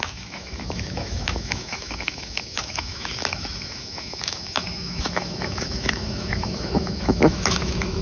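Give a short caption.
Prairie dogs eating hard pellets from a bowl: sparse, irregular sharp crunching clicks as they bite into the food.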